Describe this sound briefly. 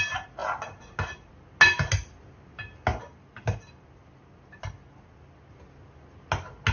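Metal utensil stirring and poking chicken adobo in a pot, striking the pot in irregular sharp clinks, some ringing briefly.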